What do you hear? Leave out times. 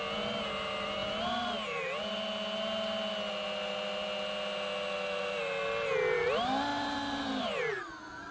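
iFlight DC5 FPV quadcopter's brushless motors whining, the pitch rising and falling with the throttle.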